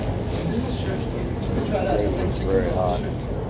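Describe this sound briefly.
Restaurant dining-room sound: indistinct diners' voices and occasional clinks of cutlery on plates over a steady low rumble.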